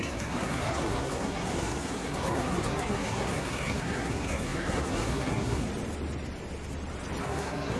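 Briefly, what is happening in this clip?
Nature ambience.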